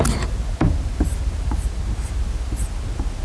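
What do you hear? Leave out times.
Typing on a computer keyboard.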